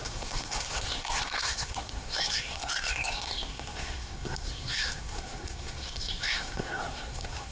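Siberian husky nosing around right at the camera: quiet snuffling, with scattered clicks and scuffs from paws on gravel and concrete.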